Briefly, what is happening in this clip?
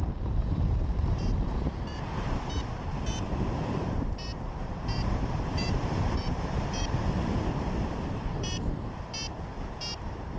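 Airflow buffeting an action camera's microphone on a paraglider in flight, a loud steady rush.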